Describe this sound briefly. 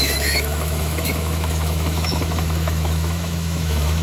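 Heavy diesel construction machinery running at a worksite.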